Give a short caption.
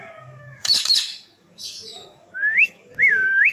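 Ringneck parrot calling and whistling.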